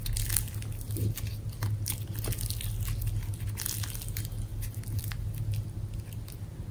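Slime being squeezed and kneaded by hand, giving many small irregular clicks and crackles from popping air pockets, over a steady low hum.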